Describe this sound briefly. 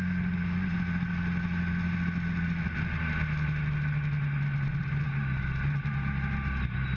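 Motorcycle engine at speed on a race track, heard from an onboard camera with wind rushing over the microphone.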